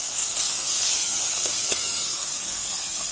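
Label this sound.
frying fish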